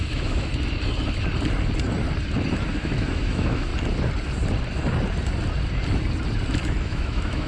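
Wind rushing over the microphone and tyres rumbling on a dirt trail as a mountain bike descends, with occasional clicks and rattles from the bike over bumps.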